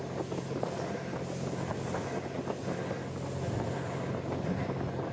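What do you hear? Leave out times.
Wind buffeting the microphone on the open-air observation deck of the moving Twilight Express Mizukaze, over the train's steady low hum and running noise.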